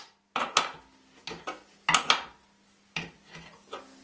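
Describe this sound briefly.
Handheld belt sander being worked into a wooden stand, a long run of short wooden knocks and scrapes.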